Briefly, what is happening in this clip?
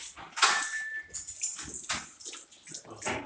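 Faucet water running over hands and splashing into a sink basin, coming in irregular gushes as the hands move through the stream.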